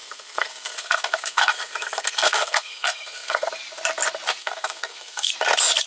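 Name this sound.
hand tool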